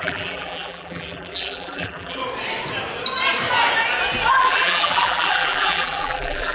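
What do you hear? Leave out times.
Basketball bouncing on a hardwood gym floor, with players' and spectators' voices echoing in the gym.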